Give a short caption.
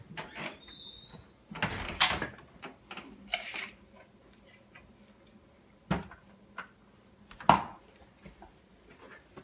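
A refrigerator door is opened and items inside are handled, giving short rustles and knocks. Two sharp knocks come later.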